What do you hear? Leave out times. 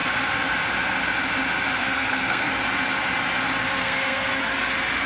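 Electric motor of a milk bulk tank washer pump running steadily with a hum and whine.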